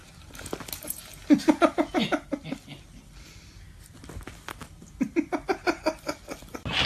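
A dog making two short bouts of rapid, pitched, stuttering vocal pulses, about eight a second, each lasting about a second, a few seconds apart.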